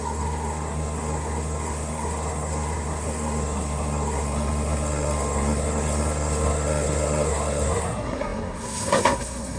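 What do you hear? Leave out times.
Diesel engine of a backhoe loader running as it drives along a dirt track.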